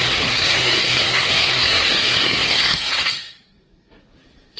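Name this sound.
impact wrench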